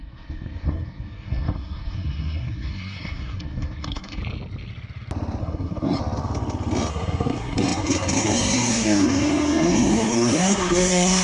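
A Honda CR85's two-stroke engine revving up and down, its pitch rising and falling in several sweeps, heard from on the bike. For the first half, before a sudden change, there is only a rougher low rumble with some clatter.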